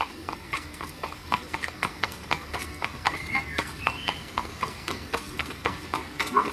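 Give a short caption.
Hooves of a horse pulling a four-wheeled carriage, clip-clopping at a walk on a gravelly road and growing louder as it approaches. Birds chirp now and then.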